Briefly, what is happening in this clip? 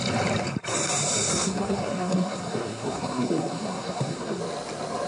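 Underwater recording noise from a camera on the seabed: a steady low wash of water.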